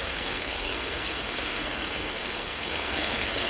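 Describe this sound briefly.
A dense, steady chorus of insects shrilling high and continuously over a soft background hiss.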